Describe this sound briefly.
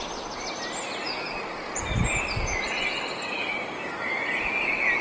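Small birds chirping and singing continuously over steady outdoor background noise, with a few low thumps and bumps close to the microphone.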